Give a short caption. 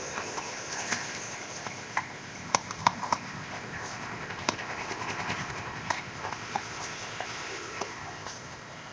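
Steel spoon clinking and scraping against a stainless-steel bowl as cauliflower pieces are stirred into a wet masala batter, in irregular clinks over steady background noise.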